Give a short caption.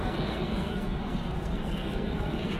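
Jet aircraft flying over: a broad, steady rumble with whining tones that fade as it passes.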